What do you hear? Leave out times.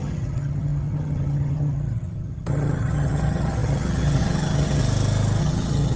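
Arctic Cat Alterra 400 ATV engine running as it rides along a forest trail, the pitch rising and falling with the throttle in places. The engine sound changes abruptly several times where separate shots are joined.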